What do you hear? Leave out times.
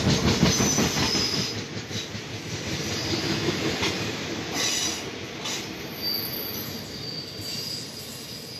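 Freight train running close past.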